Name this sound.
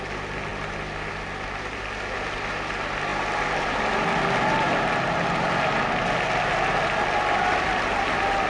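audience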